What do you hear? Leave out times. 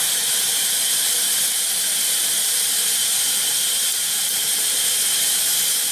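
Sawmill band saw blade cutting lengthwise through a log: a loud, steady hissing noise, strongest in the treble, with no break.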